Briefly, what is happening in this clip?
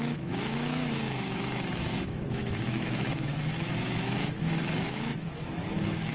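Demolition derby car's engine heard from inside the gutted cab, revving up and down again and again as the car is driven, over a steady high hiss.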